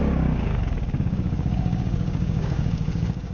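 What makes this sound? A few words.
scooter engine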